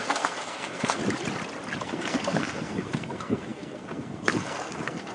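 Wind buffeting the microphone over small waves splashing and lapping against shoreline rocks, an uneven wash broken by many short splashes.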